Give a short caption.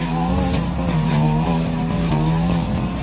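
Backpack brush cutter engine running steadily at high speed as it cuts grass and weeds. Brief high hissing strikes come from the cutting head hitting the vegetation.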